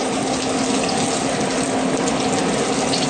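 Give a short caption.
Food sizzling in a hot wok while it is stir-fried, with a metal spatula scraping and clattering against the pan.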